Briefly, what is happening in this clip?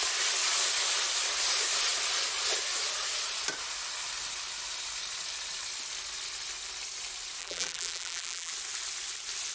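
Stir-fry in a steel wok.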